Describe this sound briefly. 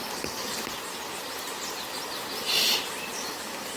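Steady hiss of rain and rushing river water.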